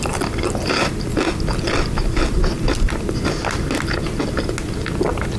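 Close-miked chewing of fried chicken, with a scatter of small crunches and wet clicks from the breading.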